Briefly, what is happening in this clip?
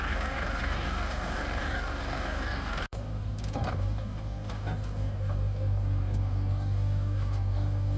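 Diesel engines of a backhoe loader and farm tractors running steadily.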